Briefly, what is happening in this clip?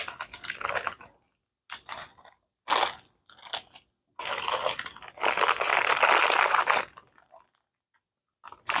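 Crinkly plastic instant-noodle packets being torn open and handled, with dry noodle blocks crunching as they are broken and tipped into a plastic bowl. The sound comes in irregular bursts with short pauses.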